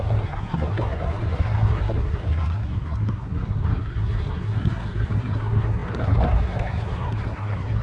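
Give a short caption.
Water trickling and lapping against a kayak's hull on a calm river, over a steady low hum, with a few small knocks.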